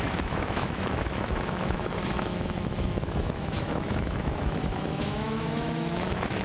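Mark VI patrol boats running at speed, their engines and churning wake heard as a steady noise with heavy wind noise on the microphone. About four and a half seconds in, a pitched tone wavers up and down over it.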